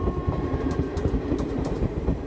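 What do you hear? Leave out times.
Indian Railways express train passing close at speed behind a WAP-4 electric locomotive: a steady rumble of coaches with rapid clicking of wheels over rail joints, and a few faint horn tones.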